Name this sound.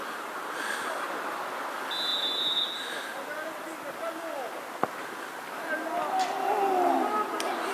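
football match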